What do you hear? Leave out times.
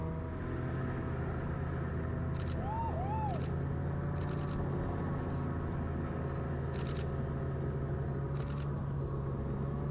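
Snowmobile engine running steadily, its pitch drifting slowly up and down, with faint clicks and knocks from the sled going over the trail.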